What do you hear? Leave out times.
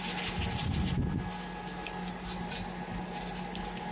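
Hand brush scrubbing the degreaser-soaked bottom end of a cast-iron LM7 5.3L engine block in repeated short scraping strokes.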